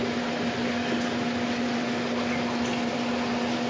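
Steady background hum with a constant low tone over an even hiss, like a fan or appliance running in a small room.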